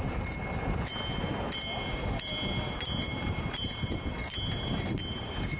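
Several bicycle bells in a group of riders ringing over and over, their strikes overlapping at different pitches, about three rings a second, with a low rumble underneath.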